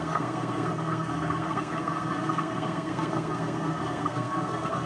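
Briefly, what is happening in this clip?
A steady mechanical hum, even and unchanging, with a constant drone and a faint hiss over it.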